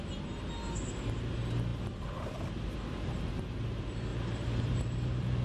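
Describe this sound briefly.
Car driving on a wet road, heard from inside the car: steady engine and tyre noise.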